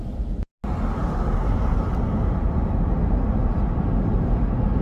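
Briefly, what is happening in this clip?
Car driving, heard from inside the cabin: steady road and engine noise. In the first part, tyres hiss on a rain-soaked road.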